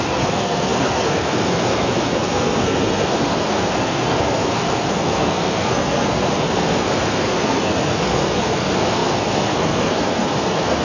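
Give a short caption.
Stream water running, a loud, steady rush with no breaks.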